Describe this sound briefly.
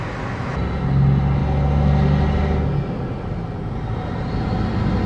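Cars driving past on a street, with engine hum and tyre noise.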